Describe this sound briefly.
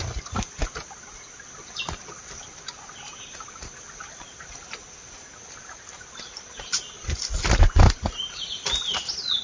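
Curiós (chestnut-bellied seed finches) fluttering and scrambling inside a wire trap cage.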